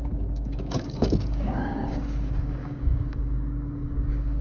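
A boat motor humming steadily at one constant pitch over a low rumble, with a few sharp clicks and rattles about a second in from the caught perch and its lure being handled on the line.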